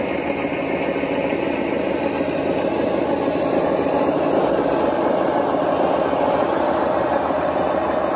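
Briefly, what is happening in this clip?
Radio-controlled model vehicle running.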